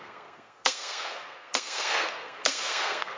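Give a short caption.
About twenty single shots from a semi-automatic 5.56 AR-15 rifle, each trailing off in a short echo.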